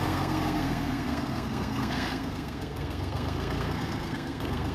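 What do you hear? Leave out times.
Champ MS4340 4x4 farm tractor's diesel engine running while the tractor drives and works. The engine pitch rises and falls a few times with the throttle.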